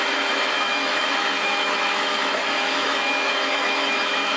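Countertop electric blender running steadily, blending a strawberry, yogurt and milk smoothie.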